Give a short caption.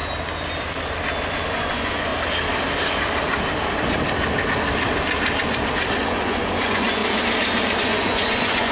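Indian Railways diesel locomotive hauling a passenger train, its engine and running gear growing steadily louder as it approaches, with wheels clattering over the rail joints.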